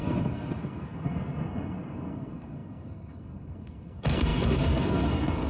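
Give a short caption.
Aerial firework shells bursting.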